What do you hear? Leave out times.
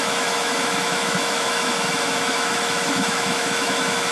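Steady machine drone: an even hiss with a constant hum tone, unchanging throughout, with small irregular crackles on top.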